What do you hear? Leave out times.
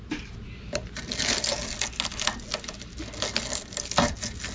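Copper motor windings being gripped with pliers and torn out of a steel stator clamped in a vise.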